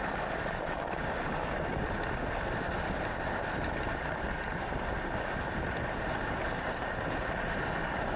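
Dogsled gliding along a packed-snow trail behind its running team: a steady swishing hiss of the runners on the snow.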